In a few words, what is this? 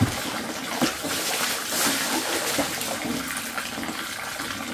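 running water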